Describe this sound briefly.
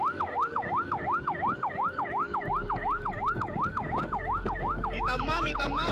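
Fire truck siren in a fast yelp.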